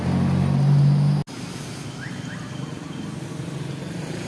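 Car engine and road hum heard from inside the car, a loud steady drone that cuts off abruptly about one and a half seconds in. It is followed by steady outdoor street and traffic noise with two faint short chirps.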